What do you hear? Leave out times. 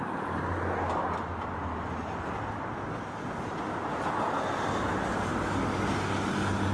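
Steady road traffic mixed with a Tatra T3SU tram passing underneath.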